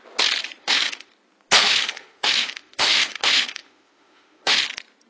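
A rapid, irregular string of about seven gunshots, each a sharp crack with a short fading tail, fired at a jackrabbit, then quiet for the last second.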